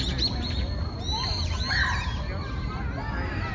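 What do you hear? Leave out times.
Birds calling in the blossoming trees.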